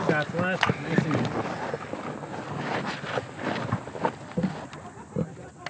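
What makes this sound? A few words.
rifle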